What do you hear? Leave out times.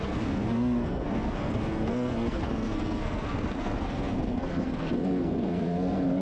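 Yamaha YZ125X 125 cc single-cylinder two-stroke dirt bike engine under hard riding.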